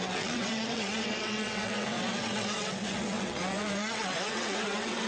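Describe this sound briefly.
Several motocross bikes racing on a dirt track, their engines revving up and down through the corners and overlapping, one engine holding a steadier note for stretches.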